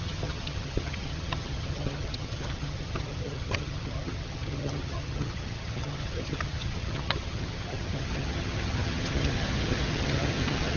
Plänterwald, Berlin, Nemčija - walking, wind
forest path, wind in high trees, leaves changing their colors, sounds of cement factory slowly appear
Sonopoetic paths Berlin
Berlin, Germany, 6 September 2015, 16:47